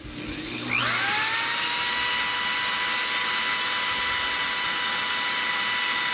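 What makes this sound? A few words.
power drill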